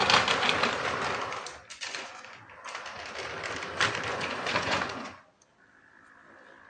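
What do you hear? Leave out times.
Playmobil RC train running on plastic track, a rapid mechanical clatter of the motor and wheels.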